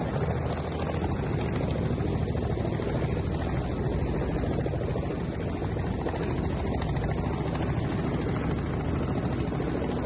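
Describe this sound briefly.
Light helicopter running on the ground, its engine and turning rotor a loud, steady drone.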